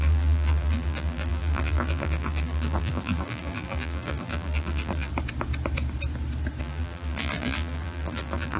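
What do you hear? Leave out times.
Foam makeup sponge dabbed repeatedly with black acrylic paint onto a vinyl stencil on a painted wooden board.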